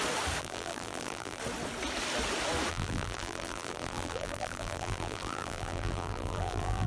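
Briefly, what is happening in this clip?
Small sea waves breaking and washing up the shore in a steady wash, with wind buffeting the microphone in gusts now and then.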